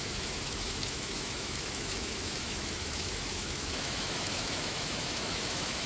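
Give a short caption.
Steady, even hiss of falling water, with no pauses or separate drops standing out.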